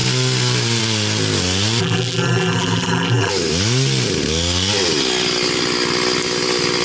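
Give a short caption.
Two-stroke chainsaw running at high revs and cutting wood. Its engine note rises and sags again and again as the throttle and the load of the cut change, with a few brief deep dips.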